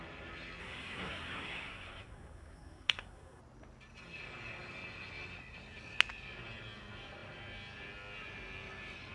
Clicking stones in front of the 60m concrete sound mirror, New Romney, UK - Clicking stones in front of the 60m concrete sound mirror
The Dungeness Sound Mirrors were built in the 1920s to listen for enemy aircraft approaching across the English Channel. They were never so effective - the plane being in sight before it could be accurately located - and were quickly superseded by the invention of radar. Today they are inaccessible inside the Dungneness Nature Reserve, but in 2003 it was possible to walk up to them. This recording is the sound of stones being clicked by my friend Dana as she walks slowly along the 60meter length of this vast concrete listening wall. The clicks echo from its hard surface. Propeller planes from nearby Lydd airport and building work from nearby houses are the sonic backdrop.
South East England, England, United Kingdom, 22 September 2003